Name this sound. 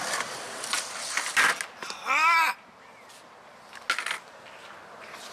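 skateboard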